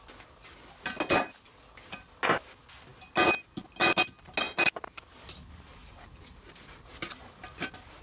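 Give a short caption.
Small hammer striking brass rivets through walnut slats resting on a steel I-beam, setting the rivets: sharp metallic clinks in irregular single strikes and short groups.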